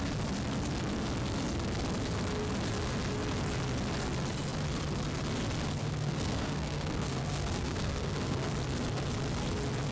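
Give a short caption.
Loud, steady, distorted wall of noise with a few faint held tones underneath, typical of many video soundtracks playing over one another at once.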